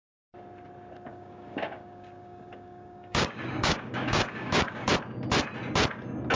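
Tanfoglio Open Class 9x19 mm pistol fired rapidly on an indoor range: about nine shots, roughly two a second, starting about three seconds in after a faint steady hum.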